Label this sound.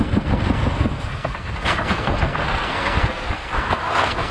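boat engine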